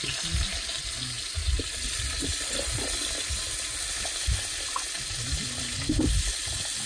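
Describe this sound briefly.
Water running steadily, with a few sharp knocks now and then.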